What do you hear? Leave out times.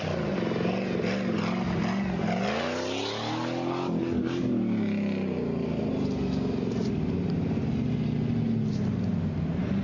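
Off-road four-wheel-drive vehicle's engine revving up and down over and over as it is driven through rough terrain.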